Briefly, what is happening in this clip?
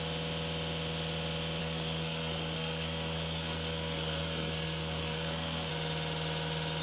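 Case 560 trencher's engine running at a steady speed while its D125 backhoe's boom and bucket are moved, the note shifting slightly a few times.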